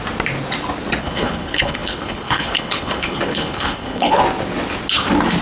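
Close-miked eating sounds of a person chewing spicy instant noodles: irregular wet clicks and smacks of the mouth, with the loudest snap about four and a half seconds in.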